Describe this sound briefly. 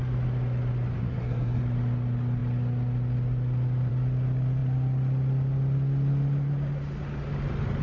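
Turbocharged 4G63 four-cylinder engine of a first-generation Eagle Talon, heard from inside the cabin as a steady drone at highway cruise with road noise.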